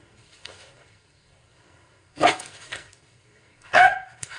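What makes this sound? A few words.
dog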